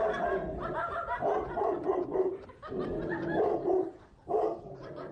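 A large dog barking repeatedly in a string of loud calls.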